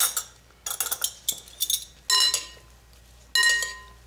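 Metal serving utensils clinking against a glass mixing bowl as an herb salad is tossed. There is a string of taps, and the two loudest, a little past two seconds in and near the end, leave the bowl ringing briefly.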